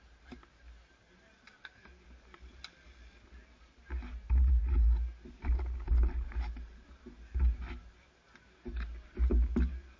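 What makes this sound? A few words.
microphone rumble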